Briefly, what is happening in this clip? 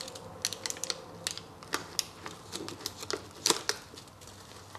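Knife and cake server cutting through a baked meringue topping and scraping under a slice of layered cake, with the baking paper beneath crinkling.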